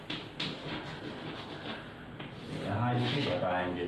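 Chalk writing on a chalkboard: a few sharp taps and scratchy strokes as digits are written. A man's voice is heard briefly about three seconds in.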